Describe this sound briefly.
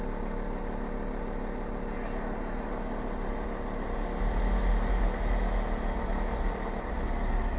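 Car driving over a rough, broken road surface, heard from inside the cabin.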